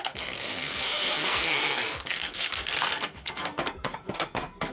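Plastic wrapping on a toy mystery tube being torn off close to the microphone. A steady ripping hiss lasts nearly two seconds, then gives way to rapid crinkling and crackling of the plastic.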